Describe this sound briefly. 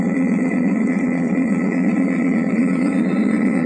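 Steady diesel engine drone from model diesel locomotives rolling past, one low, even hum without change in pitch.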